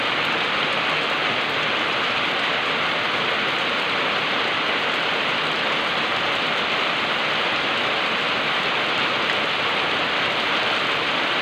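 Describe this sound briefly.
Heavy rain falling steadily on a water-covered paved street and foliage: a dense, even hiss of rain.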